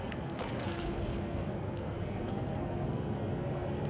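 A freshwater drum splashes at the water's surface as it is let go over the side of the boat, a short burst of splashing about half a second to one and a half seconds in. Underneath runs the steady rumble of the boat's motor and the river water.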